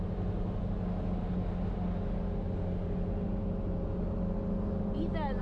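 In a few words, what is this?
vehicle engine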